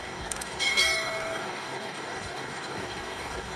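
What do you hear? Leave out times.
Diesel engine idling steadily.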